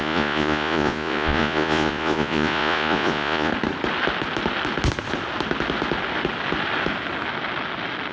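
Fireworks display with aerial shells bursting: a dense run of rapid pops and bangs, with one louder bang about four and a half seconds in. The popping thins out and dies away near the end.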